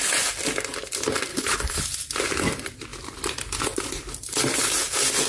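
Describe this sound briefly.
Plastic parcel packaging being crinkled and torn open by hand, in irregular crackling bursts.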